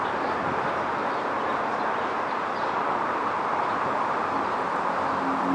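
Steady outdoor background noise with no distinct hoofbeats; a low, steady hum comes in about four and a half seconds in.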